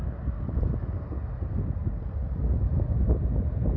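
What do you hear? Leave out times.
Wind buffeting the microphone.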